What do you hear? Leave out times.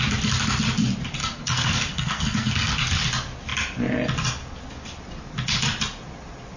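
Typing on a computer keyboard.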